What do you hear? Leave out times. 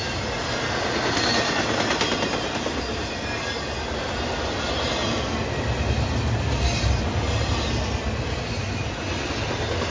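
Intermodal freight cars with double-stack containers and trailers rolling past.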